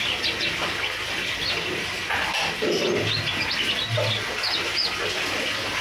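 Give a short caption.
Common hill myna calling in short high chirps and clicks, scattered irregularly.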